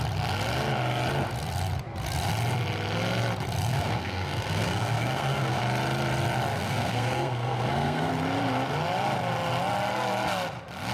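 Two modified full-size demolition derby cars' engines revving hard under load as the cars shove against each other, the pitch climbing and falling again and again. The noise dips briefly near the end.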